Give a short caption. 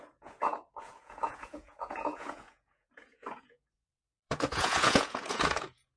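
Small plastic beads clattering and rattling as a metal ladle scoops them out of a plastic tub and pours them into a small bowl. It comes in a series of short bursts.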